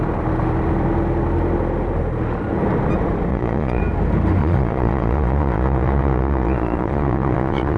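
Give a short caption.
Engine and propeller of a Van's RV-4 light aircraft running steadily while the plane taxis on the ground.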